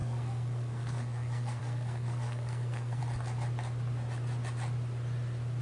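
Paintbrush brushing faintly on a small canvas in short strokes, over a steady low hum.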